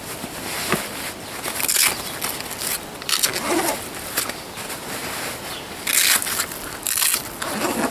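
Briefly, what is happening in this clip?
Motorcycle boots being unfastened by hand: four short ripping noises, with a couple of small clicks before them and light rustling of clothing.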